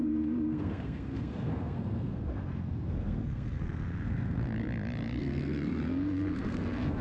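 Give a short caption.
Motocross bike engine revving hard under race throttle, its pitch climbing and falling as the rider opens and closes the throttle.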